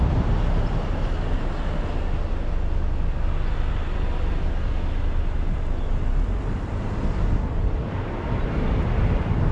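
Steady low rumble of a car driving slowly through a turn: engine and tyre noise.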